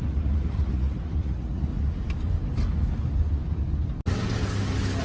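Steady low rumble of road and engine noise inside a moving car's cabin. About four seconds in, the sound cuts abruptly to a harsher, hissier noise, and it cuts again just before the end.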